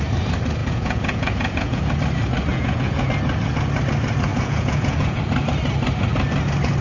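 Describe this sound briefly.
Engines of slowly passing parade vehicles, chiefly vintage farm tractors, making a steady low drone throughout, with onlookers' voices mixed in.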